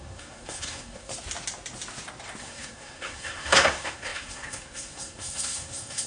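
Dogs' claws clicking on a wooden floor as a Shiba Inu and a Pomeranian trot along, with quick scattered taps through the second half. A brief louder sound comes just before that, about three and a half seconds in.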